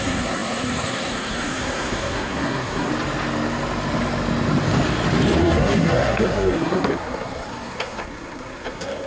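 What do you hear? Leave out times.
Engine of a caged offroad 4x4 working under load as it crawls up over boulders, the revs rising and falling, with a thin high whine that rises and falls too.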